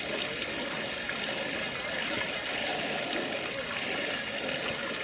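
Steady splashing and running water from a piazza fountain.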